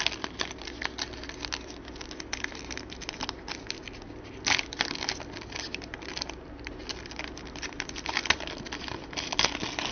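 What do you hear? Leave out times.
Crinkling and tearing of card packaging as a box of football cards is opened and handled: irregular rustles and crackles.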